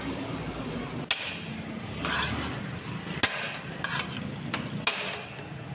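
Three sharp knocks, spaced about two seconds apart, over a steady background of street noise.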